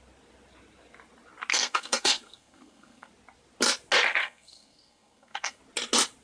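Small plastic toy parts being handled and fitted together, giving sharp plastic clicks and taps in four short clusters, with quiet between them.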